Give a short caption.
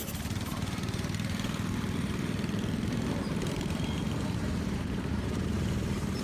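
Small go-kart engines running steadily as karts drive around the track, a continuous low engine drone.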